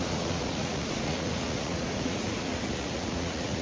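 Steady rush of a river in flood, swollen by heavy rains.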